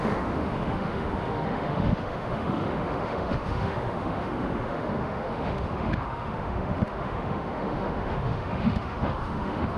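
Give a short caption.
Rushing whitewater of a river rapid heard from an inflatable kayak running it, with wind buffeting the microphone.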